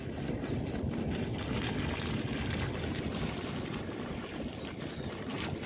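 Wind buffeting the microphone in a steady low rumble, with a dog's feet splashing as it runs through shallow water.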